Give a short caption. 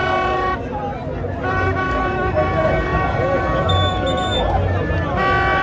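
A vehicle horn sounded in long steady blasts.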